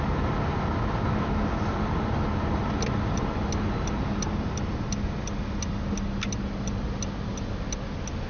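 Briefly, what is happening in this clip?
Car engine and road noise heard from inside the cabin while driving off and pulling away.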